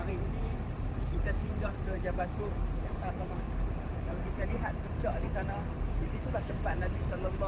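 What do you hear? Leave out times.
Steady low rumble of a running vehicle under indistinct chatter of several voices.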